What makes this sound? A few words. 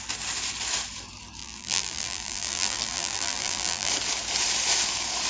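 food wrapper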